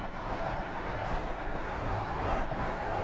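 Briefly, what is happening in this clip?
Jet airliner engines running at high power: a loud, steady roar heavy in the low end, with wind buffeting the microphone.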